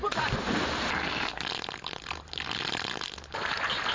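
Water gushing out of a pipe outlet and splashing onto the ground, a loud rushing noise that surges and dips, with brief voices over it.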